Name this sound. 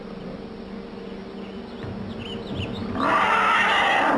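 animal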